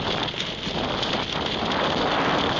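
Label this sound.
wind noise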